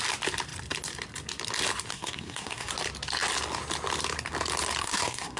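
Plastic wrapper of a football trading card pack crinkling and tearing as it is pulled open by hand, a steady run of irregular crackles.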